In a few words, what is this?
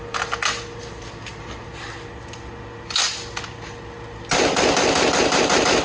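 rifle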